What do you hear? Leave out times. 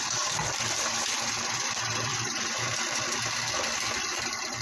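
Shrimp and kangkong sizzling in a wok.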